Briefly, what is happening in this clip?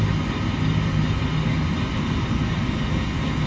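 A steady low machine hum whose pitch steps up and down between two levels several times.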